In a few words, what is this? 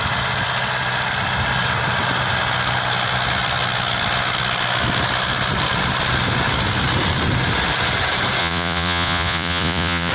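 tractor engine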